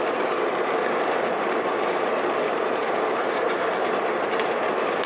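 Steady fan noise from a turbo convection oven roasting coffee beans in a West Bend Stir Crazy popper, with the beans cracking in first crack: a few faint pops and one sharp crack near the end.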